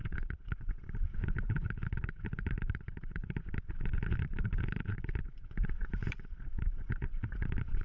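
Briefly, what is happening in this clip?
Mountain bike riding fast down a dirt singletrack: tyres rolling and crunching over the trail, wind rushing over the microphone, and the bike and handlebar-mounted camera rattling with frequent sharp knocks over bumps and roots.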